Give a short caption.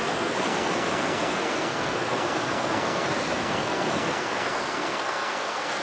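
Fast mountain river rushing over rapids and boulders: a loud, steady whitewater rush.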